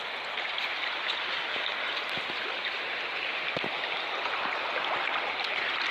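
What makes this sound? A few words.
river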